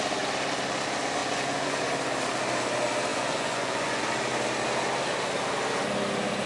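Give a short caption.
Large tub grinder running steadily, its diesel engine and spinning tub grinding hay bales. The engine's pitch holds mostly steady.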